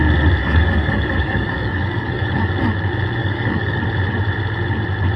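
Suzuki Hayabusa inline-four motorcycle engine fitted in a race car, running steadily at low revs as the car rolls slowly, heard from onboard.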